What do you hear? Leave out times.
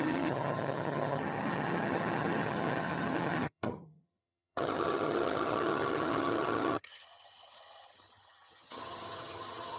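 A run of short machine-shop clips split by abrupt cuts. First come a few light clicks of metal parts being handled.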